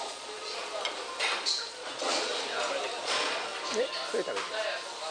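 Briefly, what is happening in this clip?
Restaurant clatter: plates, bowls and cutlery clinking and knocking in many short sharp clicks.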